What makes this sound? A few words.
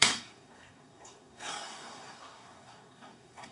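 clicks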